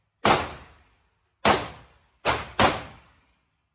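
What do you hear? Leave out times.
Smith & Wesson M&P pistol firing 124-grain Norma rounds.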